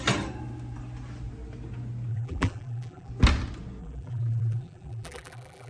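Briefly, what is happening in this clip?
Metal oven racks and an aluminium foil tray clattering as trays of vegetables are loaded into an oven.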